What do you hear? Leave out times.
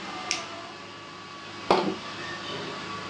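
Nail nippers snapping through a thick, overgrown toenail.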